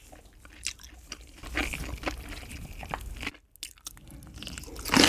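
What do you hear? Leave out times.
Close-miked chewing: the wet crunch of freshly made napa cabbage kimchi along with mouthfuls of rice soaked in ice water, in irregular bursts with a few short pauses.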